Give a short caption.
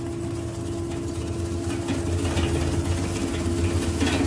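Single-shaft shredder running, its rotor chewing through a load of aluminium can pull-tabs: a steady machine hum under a continuous crunching rattle of metal.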